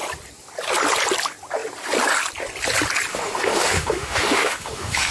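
Bare feet wading through a shallow rainwater puddle: a series of sloshing splashes, about one to each step.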